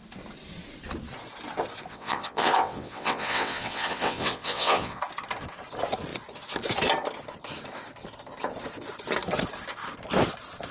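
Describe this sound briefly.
Handling noise from a rubber door weatherstrip being worked by hand along a truck cab's door opening: irregular rustles, scrapes and light knocks.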